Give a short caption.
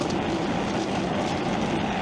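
A machine running steadily: a constant mechanical rumble that keeps the same pitch and level throughout, with no revving or pauses.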